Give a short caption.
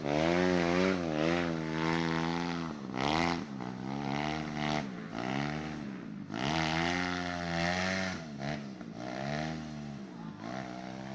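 Trail motorcycle engine revved hard again and again, its pitch rising and falling in quick surges, while the rear wheel spins in mud on a steep hillclimb.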